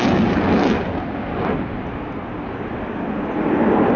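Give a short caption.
Loud jet noise from a Sukhoi Su-27 flying a display, its twin Saturn AL-31F turbofans with afterburners lit.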